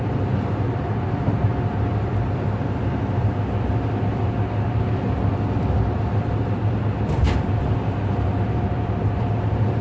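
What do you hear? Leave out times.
Inside a car cruising on the freeway: a steady low rumble of road and engine noise.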